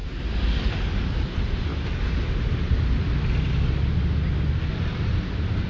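Busy city street ambience: a steady deep rumble of traffic and general street noise, fading in at the start.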